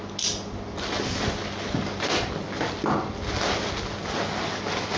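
Thin black plastic bag rustling and crinkling as it is picked up and handled, with a few light knocks.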